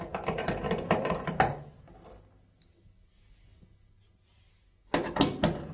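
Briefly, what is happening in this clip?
Screws being undone from a tumble dryer's sheet-metal back panel with a driver.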